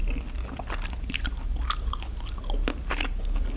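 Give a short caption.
A person chewing food close to the microphone with the mouth closed: a steady run of small crunches and mouth clicks.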